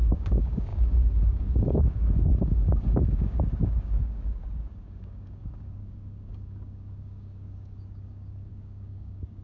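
Vehicle noise heard from inside the cab: a loud low rumble with a quick run of knocks and rattles as the vehicle moves over the road. About four and a half seconds in it drops to a steady, much quieter engine idle hum as the vehicle comes to a stop.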